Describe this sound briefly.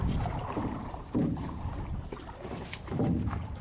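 Small wooden rowboat being handled on the water: a series of irregular knocks and thuds of wood on the hull.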